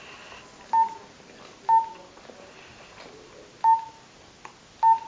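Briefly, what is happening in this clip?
Mobile phone keypad beeps as a number is dialled.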